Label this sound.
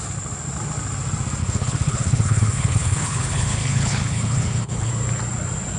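vehicle engine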